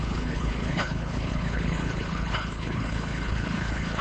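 5 kW petrol generator set's engine running steadily, just started on its electric start. A sharp click sounds three times, about every second and a half.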